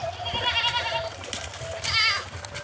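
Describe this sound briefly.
Goats bleating.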